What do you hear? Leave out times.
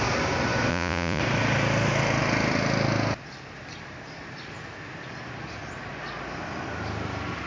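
Twin-engine jet airliner on landing approach passing low overhead.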